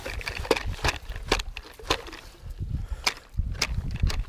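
Hand ice auger cranked through lake ice: its steel blades bite and scrape in a string of irregular crunching strokes, with a low rumble rising about three seconds in.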